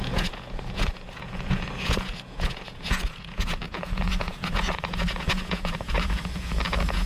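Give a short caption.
Sea-Doo personal watercraft under way: its engine drones steadily while the hull slaps over the waves, giving irregular thumps and splashes of spray throughout.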